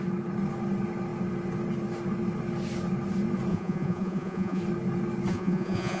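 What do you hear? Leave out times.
Air fryer running at baking temperature: a steady fan hum with one constant tone over a low whir.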